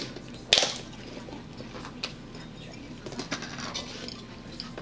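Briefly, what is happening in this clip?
Tableware handling at a meal.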